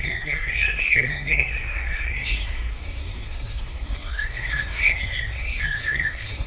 Vierhuisterweg, Rohel, Nederland - early morning birds in Rohel, Fryslãn
i woke up to pee and, hearing the birds outsde, switched on my recorder and went back to sleep for another hour or so.
Spring has just begun, not all birds have returned yet, the blackhat is the latest arrivalk. Enjoy